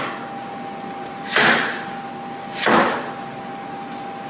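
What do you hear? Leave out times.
Chef's knife cutting raw peeled butternut squash into small cubes on a cutting board.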